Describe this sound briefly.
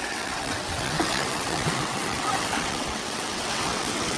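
Ocean surf washing onto a sandy beach, a steady rush that swells and eases, with gusts of wind buffeting the microphone.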